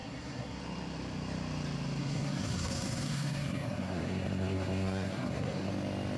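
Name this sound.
motorcycle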